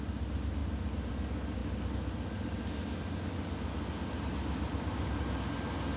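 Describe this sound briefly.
A CSX freight train's diesel locomotives approach and roll past close by: a GE AC4400CW leads, with an EMD SD70MAC and an SD50 trailing.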